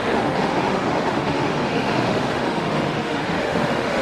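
Steady rumbling, rattling din from a pack of battery-powered Power Wheels ride-on toy cars driving around together on a dirt floor.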